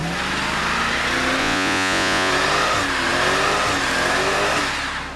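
Ford Falcon XR8 Sprint's supercharged V8 held at high revs during a burnout, the rear tyres spinning and screeching on the tarmac. The engine note climbs slowly, then the revs drop and the tyre noise stops about four and a half seconds in.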